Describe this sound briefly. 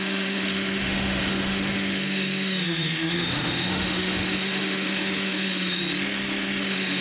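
Spider 450 quadcopter's electric motors and propellers, heard from its onboard camera.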